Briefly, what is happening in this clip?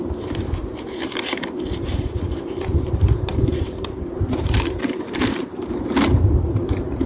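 Paper crinkling and rustling, with scattered light clicks, as the packet of an Apivar varroa treatment strip is handled and a sheet of newspaper is spread over the frames of a nucleus hive. Wind rumbles on the microphone now and then.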